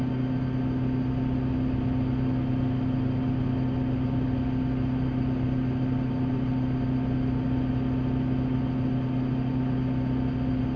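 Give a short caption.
Rotorway kit helicopter's engine and rotors droning steadily, heard from inside the cockpit: a constant deep hum that holds the same pitch throughout.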